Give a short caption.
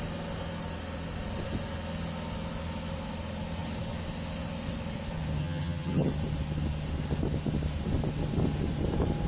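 Small harbour ferry boat's engine running with a steady low drone that changes pitch a few times as the throttle changes.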